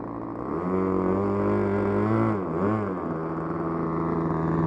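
Nose-mounted O.S. .95 glow (nitro) engine of a Value Hobby Tiger RC airplane running at low throttle, heard close up from the plane's onboard camera. Its pitch steps up about a second in, dips twice in the middle, then settles into a steady, slightly lower speed.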